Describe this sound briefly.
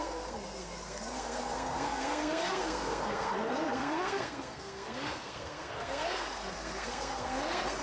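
Drift cars revving hard while sliding.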